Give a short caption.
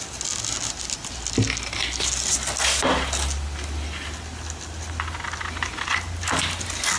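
Tin snips cutting a paper pattern: short crisp snips and the paper rustling and crinkling in uneven spells.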